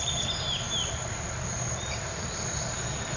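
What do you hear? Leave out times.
Insects trilling steadily in two high-pitched tones.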